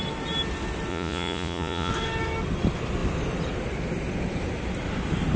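Steady road-traffic noise with vehicle horns honking now and then, over a continuous low rumble.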